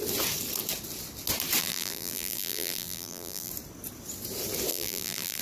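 Leaves and fern fronds rustling as a hand pushes through undergrowth and grabs at a leaf, with scattered light clicks and one sharp click about a second in.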